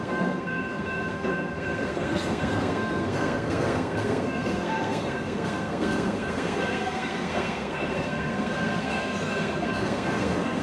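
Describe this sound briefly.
Freight train of autorack cars rolling past at close range: a steady rumble of wheels on rail, with a continuous high-pitched wheel squeal as the cars round the curve of the wye.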